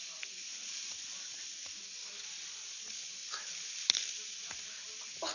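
Steady scraping hiss of a blanket sliding along the floor as it is dragged with a rider on it, with a sharp knock about four seconds in.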